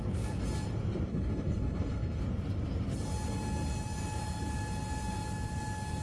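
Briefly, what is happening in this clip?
Cab of an AGE-30 diesel-electric locomotive under way: a loud, steady rumble of engine and running gear, with a thin high tone that comes and goes several times.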